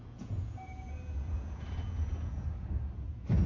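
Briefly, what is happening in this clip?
Inside a Yokohama Blue Line 3000R subway car: the train's running sound, with the Mitsubishi IGBT-VVVF inverter and traction motors.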